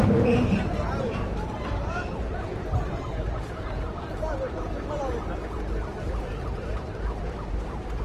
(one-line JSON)
{"title": "Sadarghat launch terminal, Dhaka, Bangladesh - Sadarghat launch terminal", "date": "2019-06-12 16:35:00", "description": "Sadarghat launch terminal is a very busy port. You get launches to go to many directions from Dhaka from this port. It is always busy, always full of people and always full of boats and vessels.", "latitude": "23.71", "longitude": "90.41", "altitude": "11", "timezone": "Asia/Dhaka"}